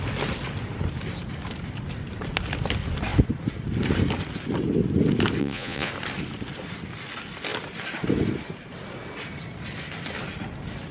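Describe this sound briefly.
Kale leaves being snapped and pulled off the plant by hand: many short crisp snaps, one after another, among rustling leaves.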